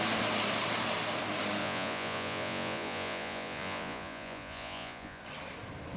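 Off-road 4x4 jeep's engine running hard under load as it churns through mud and up a dirt mound, a steady drone that fades about halfway through as the jeep moves off.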